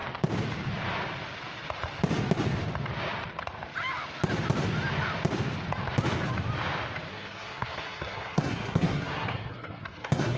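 Fireworks display: a dozen or so sharp bangs of shells and mines going off at uneven intervals, over a continuous hiss from rising comets and bursting stars.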